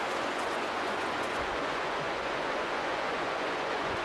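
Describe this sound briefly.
Hatchet chopping wood.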